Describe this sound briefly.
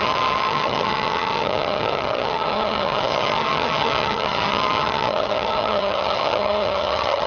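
Loud onboard sound of a shifter kart's two-stroke racing engine at speed, its pitch climbing and falling over and over as it accelerates out of corners and comes off the throttle into the next.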